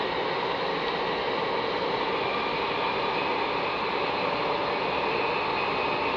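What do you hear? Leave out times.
Metro train heard from inside the carriage while it stands at a station platform: a steady rushing hum of the train's equipment with faint whines that rise slowly in pitch, the whole growing gradually louder.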